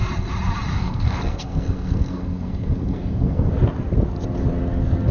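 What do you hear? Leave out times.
Wind buffeting the action camera's microphone on an open-ocean kayak: a steady low rumble.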